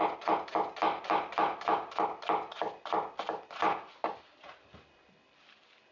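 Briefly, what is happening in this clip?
Chef's knife chopping a red onion on a wooden cutting board.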